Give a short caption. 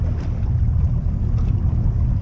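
Wind buffeting the microphone aboard a small boat at sea, a steady low rumble, with waves washing against the hull.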